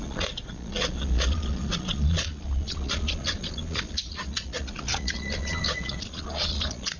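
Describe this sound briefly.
Close-miked eating: crunchy bites of crisp masala papad and raw cucumber, with chewing between them.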